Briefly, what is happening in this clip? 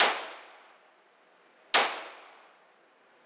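Semi-automatic pistol shots in an indoor shooting range, each ringing out in the range's echo.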